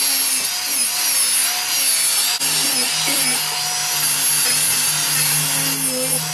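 Cordless angle grinder with a sanding disc running against a wooden tabletop, sanding the old finish off. The motor's whine wavers up and down in pitch as the disc is pressed into the wood and eased off, over a steady gritty hiss of abrasion.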